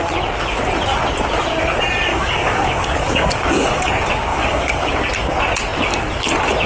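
Close-miked eating sounds: mouth and chewing noises with several sharp clicks, including a crisp bite into a raw cucumber slice about five and a half seconds in. Chickens cluck faintly in the background.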